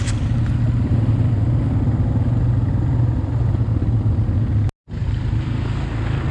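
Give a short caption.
ATV engine running steadily under way, a constant low drone.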